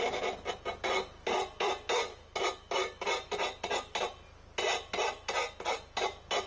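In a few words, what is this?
hand file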